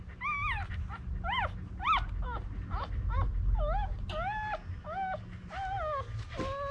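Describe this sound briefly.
Day-old miniature Australian cattle dog puppies squeaking and whimpering.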